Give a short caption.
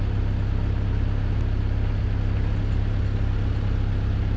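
Compact excavator's diesel engine running steadily.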